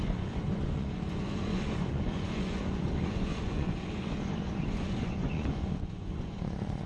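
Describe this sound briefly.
2016 Yamaha YFZ450R's single-cylinder four-stroke engine running close-up while the quad is ridden.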